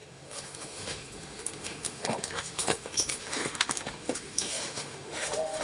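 Handbags being handled: irregular light rustling and small clicks as a bag is turned over and shifted in the hands.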